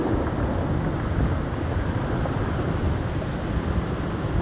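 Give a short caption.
Wind buffeting the microphone: a steady rushing noise, heaviest in the low end, swelling and easing slightly.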